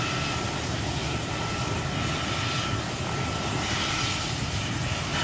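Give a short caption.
Mil Mi-172 helicopter's twin turboshaft engines running on the ground before takeoff.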